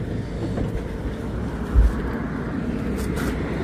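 Low, steady background rumble with a single dull thump about two seconds in.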